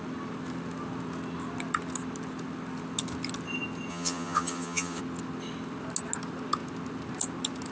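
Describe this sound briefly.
Computer keyboard typing.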